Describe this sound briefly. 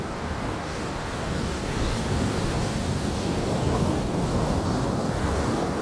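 Rough sea surf breaking and washing up a sandy beach.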